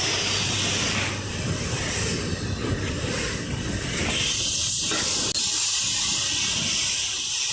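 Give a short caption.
Steady hissing factory-floor noise from assembly-line machinery.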